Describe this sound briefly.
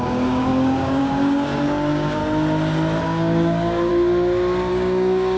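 Nissan 350Z's 3.5-litre V6 making two full-throttle pulls on a chassis dyno during tuning.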